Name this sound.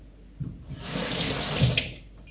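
knife sharpening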